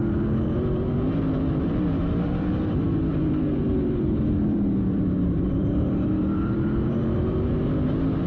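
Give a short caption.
Tour Modified race car's V8 engine at racing speed, heard from inside the cockpit.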